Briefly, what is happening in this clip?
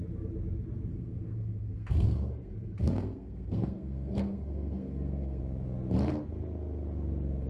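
A 5.3 L Gen V small-block Chevy V8 (L83), running with its catalytic converters and muffler removed, idles and is blipped with about fifteen short sharp revs. It is being revved after the intake valve cleaner has soaked, to burn off the loosened carbon.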